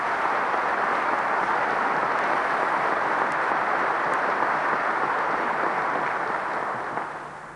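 Large audience applauding steadily, fading out near the end.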